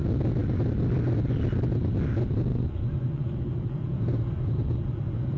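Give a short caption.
Steady low rumble of outdoor ambient noise on the nest-cam microphone.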